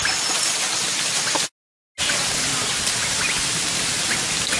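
A flock of ducks foraging on dry ground: a steady pattering hiss with scattered small ticks and a few faint, soft quacks. The sound cuts out completely for about half a second just before the middle.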